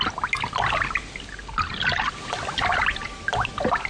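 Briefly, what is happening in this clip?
Water pouring and splashing in irregular gushes and spatters.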